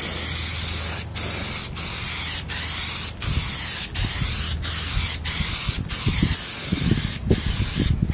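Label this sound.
spray can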